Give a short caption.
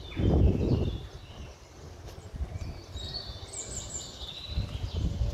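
Outdoor ambience of birds chirping and calling at intervals.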